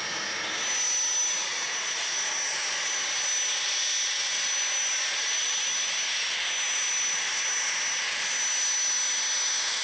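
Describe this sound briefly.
Business-jet turbofan engines running at taxi power.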